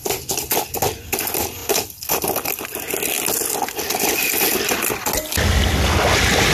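HuaF amphibious RC monster truck driving over a stony dirt trail, its wheels and plastic body clattering on pebbles and twigs in a rapid, irregular run of clicks and knocks. About five and a half seconds in this gives way to the steady wash of waves on a rocky shore.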